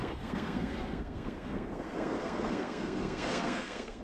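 Wind rushing over a GoPro's microphone at speed, mixed with a snowboard hissing and scraping over snow, swelling and fading through the turns.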